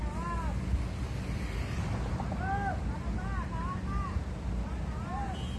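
Scania coach's diesel engine running low and steady as the bus moves slowly in to the kerb. Short, high rising-and-falling calls sound over it, a few near the start and a quick run of them about two and a half to four seconds in.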